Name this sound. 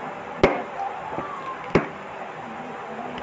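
cutlery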